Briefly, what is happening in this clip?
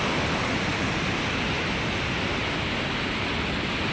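Muddy flash-flood torrent rushing, a loud, steady wash of churning water.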